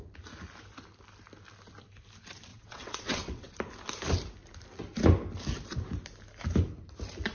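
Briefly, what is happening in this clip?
Hands kneading, folding and pressing a large lump of thick white slime mixed with small colourful bits, giving an irregular run of sticky crackles, pops and squelches as air pockets burst.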